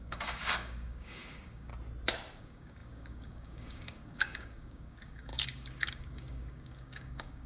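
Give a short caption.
Eggs being made at a kitchen counter and stove: an egg carton and utensils are handled, and eggs are cracked against a bowl with a knife, in a run of separate clicks and knocks.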